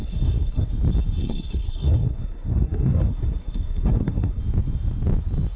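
A marker squeaking on a whiteboard as it writes: a thin, steady high squeal for about two seconds, which comes back fainter later. Under it, a heavy low rumble of air buffeting the microphone is the loudest sound.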